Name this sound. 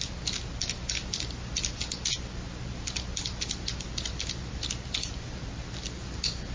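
calculator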